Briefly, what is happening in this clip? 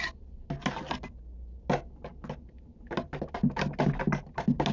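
A utensil stirring thick egg, sugar and cream batter in a large enamel basin. It makes quick, irregular clicks and scrapes against the enamel.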